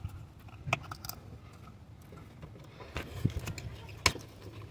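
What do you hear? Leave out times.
Plastic wiring-harness plugs being pushed onto ignition coils: a few scattered clicks and knocks.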